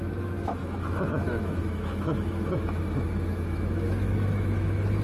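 Boat engine running with a steady low hum. A few short knocks sound in the first three seconds.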